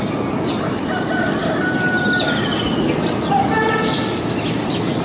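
Scattered animal calls: many short high chirps and squeaks, with one longer held call about one and a half seconds in and a couple of louder calls near the middle.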